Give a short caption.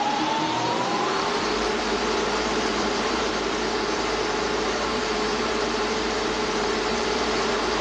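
Belt-driven grain hammer mill with a cyclone outlet winding up to speed.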